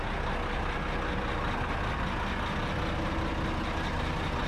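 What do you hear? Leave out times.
Volvo B11R coach's six-cylinder diesel engine idling steadily, heard through the open rear engine bay.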